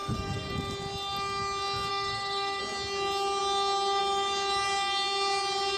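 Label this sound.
train horn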